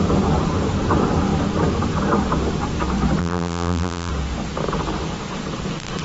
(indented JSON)
{
  "title": "shedded poplars X gusts",
  "date": "2022-01-16 14:00:00",
  "description": "...leafless poplars in 3-4ms gusts...",
  "latitude": "37.85",
  "longitude": "127.75",
  "altitude": "125",
  "timezone": "Asia/Seoul"
}